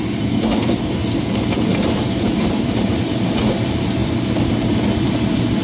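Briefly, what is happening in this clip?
XCMG motor grader running while its reversing alarm beeps at a steady, even pace.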